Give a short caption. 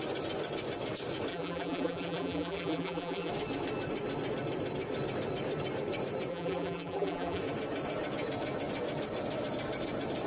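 Double-layer napkin folding machine running steadily under test: a loud, fast, even mechanical rattle of the folding and cutting mechanism.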